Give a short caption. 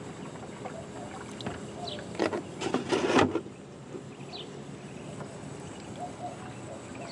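Coolant pouring from a plastic jug into a no-spill funnel already full of coolant.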